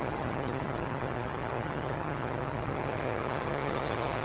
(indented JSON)
{
  "title": "underneath prison on Portland, Dorset, UK - half way up steep climb to top of Portland",
  "date": "2013-06-08 12:09:00",
  "latitude": "50.55",
  "longitude": "-2.42",
  "altitude": "74",
  "timezone": "Europe/London"
}